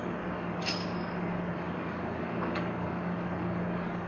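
A metal part clinks once against another about a second in, ringing briefly, with a fainter tick later, over a steady workshop hum.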